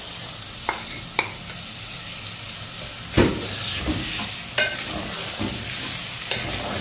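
Marinated chicken pieces sizzling as they fry in hot oil with onions in a metal pot, being stirred with a wooden spatula. The spatula knocks against the pot about six times, loudest about three and a half seconds in.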